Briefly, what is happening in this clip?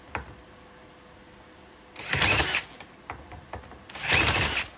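Kiwi Mk II single-cylinder overhead-valve four-stroke model engine with spark ignition.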